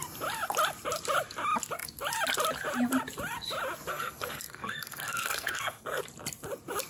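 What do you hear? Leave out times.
Guinea pig squeaking a quick, continuous string of short "puipui" calls while being bathed.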